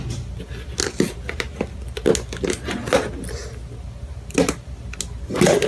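Thin clear plastic tub crackling and popping as hands squeeze and press it: a handful of short, sharp crackles at uneven intervals, the loudest near the end.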